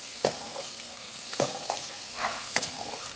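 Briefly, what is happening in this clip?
Onion, green capsicum and garlic stir-frying in hot oil in a wok: a steady sizzle, with a steel ladle scraping and clanking against the wok over and over.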